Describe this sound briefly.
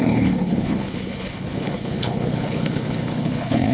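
Hyundai Elantra N's turbocharged 2.0-litre four-cylinder heard at its exhaust tip as the throttle is blipped.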